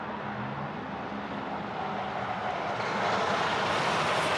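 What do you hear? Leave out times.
Semi-trucks and cars passing one after another on a town road: diesel engine drone and tyre noise swell and fade with each pass-by.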